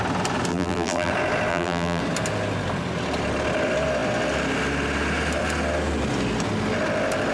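Land Rover Series II engine and drivetrain droning steadily, heard from inside the cab while driving slowly along a lane; the low engine note shifts in pitch a couple of times, with a few light rattles.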